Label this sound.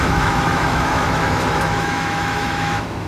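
school bus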